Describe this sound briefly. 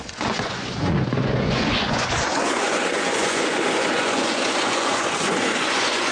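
Snowboards scraping and sliding over packed snow, with wind on the microphone.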